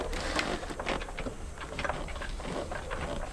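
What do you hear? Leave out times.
Metal hand tools clinking and clattering in a car's engine bay as wrenches and sockets are tried on the timing-belt tensioner bolt. A steady low hum runs underneath.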